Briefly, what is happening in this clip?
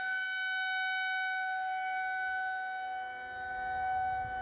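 Federal Signal 2001-130 rotating outdoor warning siren sounding the steady alert signal of a monthly test: one loud, unbroken tone that swells and fades a little as the horn turns.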